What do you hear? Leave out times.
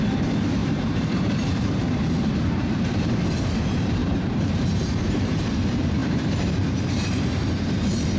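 Double-stack intermodal well cars rolling past: a steady low rumble of steel wheels on rail, with brief high squeals and clicks scattered throughout.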